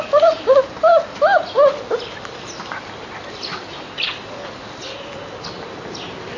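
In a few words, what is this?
puppy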